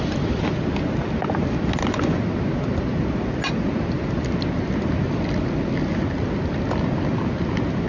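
A few sharp clicks and crinkles from handling a paper-lidded instant cup noodle as its lid is peeled back: a single click, a short cluster about two seconds in, and one loud click a little later, over a steady low background.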